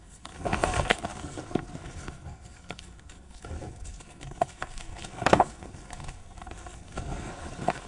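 Reformed gym chalk (pressed magnesium carbonate) chunks crunching and crumbling as hands squeeze and break them over loose powder, a dense dry crackle with louder crunches about a second in and again around five seconds in.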